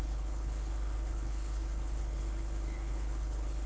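Generator engine running steadily: a low, even hum that does not change.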